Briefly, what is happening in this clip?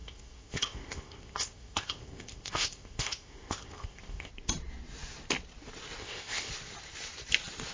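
Close-miked eating sounds of a person chewing glazed donut with whipped cream and blueberries: irregular wet smacks and sharp mouth clicks throughout.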